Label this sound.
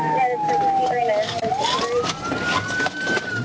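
police siren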